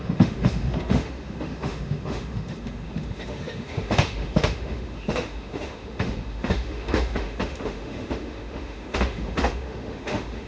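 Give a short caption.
Coach wheels of the Howrah–Chennai Mail Special running over track, with a steady low rumble and irregular sharp clacks as the wheels cross rail joints and junction points. Heard from the coach's open side.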